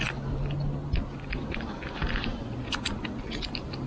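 Light, irregular clicks and taps of a small screwdriver and metal parts against a partly disassembled Daiwa Goldcast 508RL spincast reel, with one sharper click at the start.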